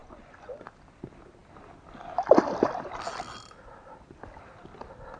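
Water splashing and sloshing at the landing net as a hooked wild carp is worked alongside an inflatable boat, with a loud burst of splashing about two to three and a half seconds in and smaller splashes and knocks after it.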